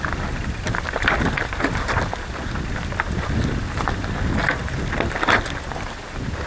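Mountain bike riding down rocky singletrack: a steady rumble of tyres and frame over loose stones, with scattered sharp clacks of chain, bike and rocks knocking, a few louder ones midway.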